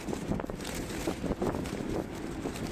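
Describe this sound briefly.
Freight train of Taki 1000 oil tank wagons rolling past at speed, wheels rumbling and clacking repeatedly over the rail joints.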